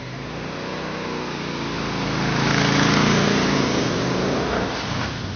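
Miniature truck ride vehicles running on their guided track: a steady motor hum with several pitched tones that swells to its loudest about halfway through and then eases off.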